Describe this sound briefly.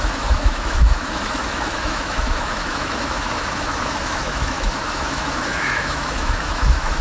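Small mountain creek trickling and babbling over rocks: a steady rush of water, with irregular low rumbles on the microphone.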